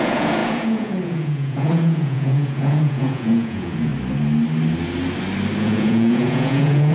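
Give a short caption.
Remapped Audi A5 3.0 TDI V6 diesel with a Milltek exhaust, revved again and again in quick blips from idle, with a few sharp pops among the revs.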